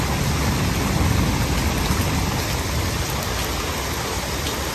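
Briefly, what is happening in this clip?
Steady heavy rain pouring down, with scattered drop ticks.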